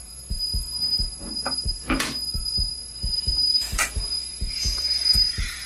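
Crosley record player being handled: two sharp clicks as the tonearm is moved, then a rising hiss near the end as the stylus meets the record. Under it runs a low, regular thump about three times a second and a steady high whine.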